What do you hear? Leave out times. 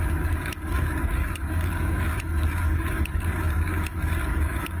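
Steady, loud low rumble of a road bicycle rolling over asphalt, with wind on the microphone, picked up through a camera clamped to the bike's seat post. Frequent small ticks and clicks run through it.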